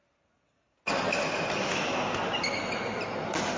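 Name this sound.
badminton racket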